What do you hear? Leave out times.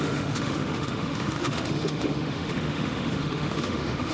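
Steady cabin roar inside a Boeing 777-200 airliner on final approach, touchdown and landing roll, with a faint steady whine.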